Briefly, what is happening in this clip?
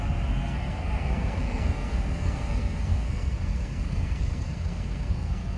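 Steady road and tyre rumble heard inside the cabin of a first-generation Nissan Leaf electric car, with no engine sound.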